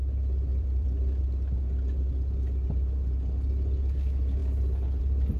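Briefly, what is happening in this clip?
Jeep Wrangler TJ running and crawling along a dirt trail, heard from inside the cab as a steady low rumble.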